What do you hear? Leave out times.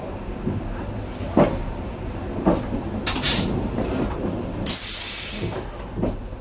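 Passenger coach rolling slowly over points into a 1435/1520 mm gauge-changing installation, its wheels clunking irregularly over switches and rail joints under a low rumble.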